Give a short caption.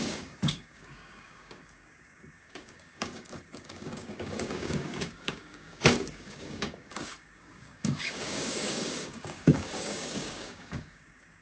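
Packaging being handled during an unboxing: scattered knocks and clicks.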